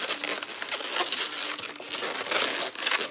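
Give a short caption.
Inflated latex 260 twisting balloons rubbing and squeaking against each other and against the hands as they are handled, twisted and fitted into place. It is a dense, rustling texture broken by many short, sharp squeaks.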